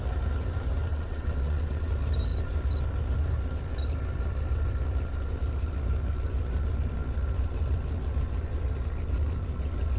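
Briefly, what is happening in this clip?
Boat's outboard motor idling steadily as the boat moves slowly, a continuous low rumble.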